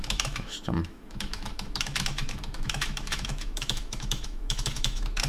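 Typing on a computer keyboard: a fast, continuous run of keystroke clicks.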